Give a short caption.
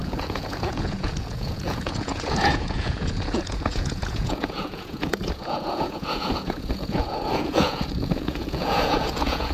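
Mountain bike descending a wet dirt trail.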